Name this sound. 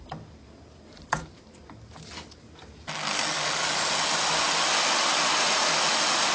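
drill press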